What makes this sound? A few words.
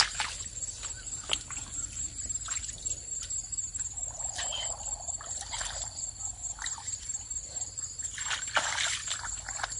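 water splashing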